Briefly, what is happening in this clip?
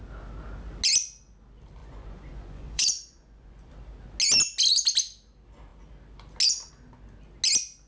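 Lovebirds chirping: sharp, shrill, high-pitched calls.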